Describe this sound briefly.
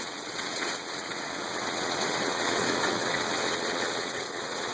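Heavy rain falling steadily on trees and a wet wooden deck.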